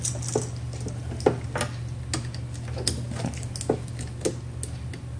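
Irregular light clicks and taps, about a dozen, from gloved hands handling the Hermle Z206A centrifuge's door-lock assembly and its wire connectors, over a steady low hum.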